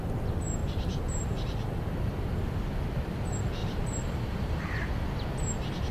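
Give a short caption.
Strong, gusty wind blowing through the bare branches of a 70-year-old birch tree in winter.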